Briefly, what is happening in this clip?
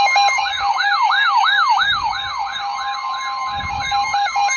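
Several weather alert radios, a Midland weather radio among them, alarming at once for a flash flood warning.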